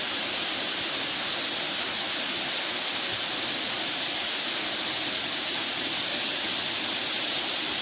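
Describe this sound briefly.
Steady rushing of a small mountain waterfall spilling over rocks.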